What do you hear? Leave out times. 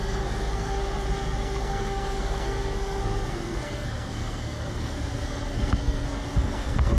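Boat engine running steadily, with wind on the microphone.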